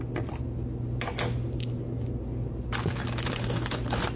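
Plastic one-gallon freezer bag crinkling as it is handled: a few sharp crackles, then a longer spell of crinkling about three seconds in.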